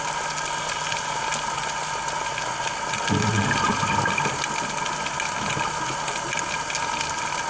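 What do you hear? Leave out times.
Underwater sound of a scuba diver breathing through a regulator.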